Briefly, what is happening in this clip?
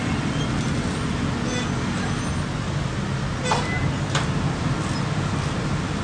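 Steady low engine drone of heavy vehicles and road traffic while the crane lifts the overturned box truck.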